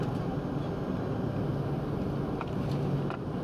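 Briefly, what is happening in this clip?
Cabin noise of an Airbus A330-300 taxiing: its jet engines running with a steady low hum under an even rush of noise.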